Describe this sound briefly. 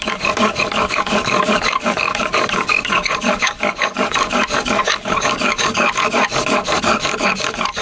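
Bow drill in use: a wooden spindle spun back and forth by the bow in the notch of a wooden hearth board, a rhythmic squeaky grinding rub with each stroke, grinding out the black char dust that becomes the ember.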